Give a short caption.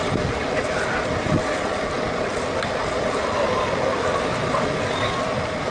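Steady outdoor background noise with a faint hum, broken by a few light, sharp clicks as a spoon taps a glass beaker while white powder is spooned in.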